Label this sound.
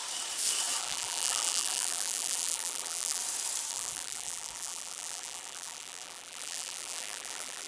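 hose spray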